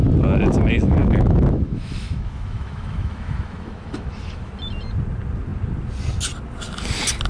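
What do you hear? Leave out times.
Wind buffeting an action-camera microphone.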